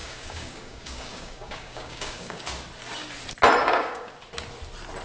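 A sheet of paper being unfolded: a short crisp rustle about three and a half seconds in, amid light knocks and shuffling.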